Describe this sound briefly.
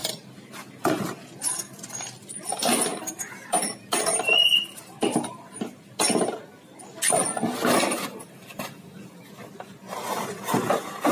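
Irregular metallic clinks and knocks as a partly dismantled Vega ZR motorcycle engine case and its loose bolts are handled and shifted. Cardboard scrapes and rustles as a flattened box is laid under the engine to catch spilled oil.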